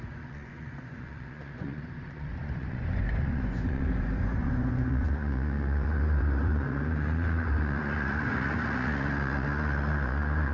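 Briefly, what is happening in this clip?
Car pulling away and driving on.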